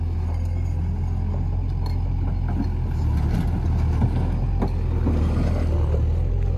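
Takeuchi TL130 compact track loader's diesel engine running steadily under load as the bucket pushes into a pile of broken asphalt and concrete rubble. Scattered knocks and clatter of the chunks shifting. It grows a little louder about halfway through.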